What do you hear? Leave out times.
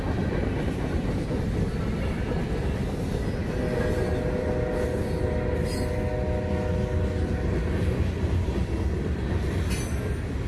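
A CSX freight train rolling through a grade crossing.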